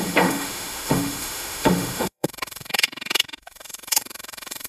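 Steel soft jaw knocking against a lathe's three-jaw chuck as it is fitted by hand: three or four metallic clunks, each with a short ring. After a brief break come a few sharp clicks of a driver working the jaw's mounting screw.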